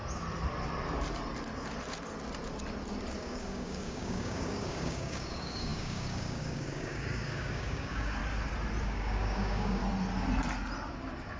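Road traffic: cars passing, a steady rumble with one vehicle growing louder about eight seconds in and fading away near the end.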